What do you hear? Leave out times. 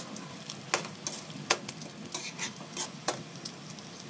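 Lumpia deep-frying in oil in a metal wok, with a steady sizzle. Irregular sharp clicks and scrapes of metal tongs against the wok and the rolls as they are turned.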